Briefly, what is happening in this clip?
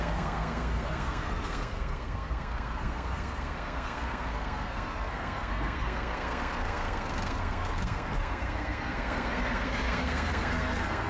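Busy street-intersection traffic.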